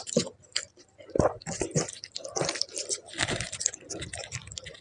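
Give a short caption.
Close-miked chewing of rice and fish curry, with many irregular wet mouth clicks and lip smacks. Fingers squelch through the rice on the plate.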